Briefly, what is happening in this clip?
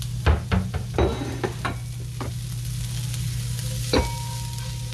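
Onions and green peppers sizzling in a nonstick frying pan while a silicone spatula stirs them and scrapes them out, over a steady low hum.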